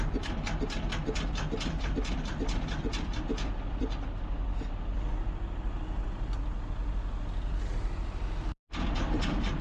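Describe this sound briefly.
Old diesel engine on a tank trailer being started while cold.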